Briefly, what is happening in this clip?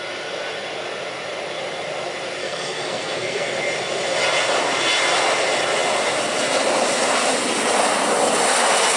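Boeing 737-400's CFM56-3 turbofan engines at takeoff power during the takeoff roll.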